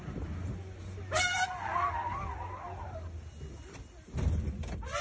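Open safari jeep's engine running as it drives off, with two loud, high-pitched wavering cries over it, one about one and a half seconds in and another near the end.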